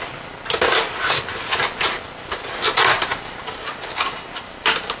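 Hands handling a cardboard box and working its tucked end flap loose: scattered light scrapes and taps, the loudest about three seconds in.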